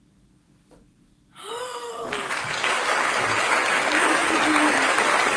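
A short excited voice about one and a half seconds in, then loud applause and cheering that starts abruptly a moment later.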